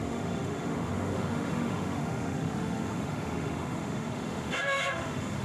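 Busy road traffic running steadily, with a vehicle horn honking once, briefly, about four seconds in.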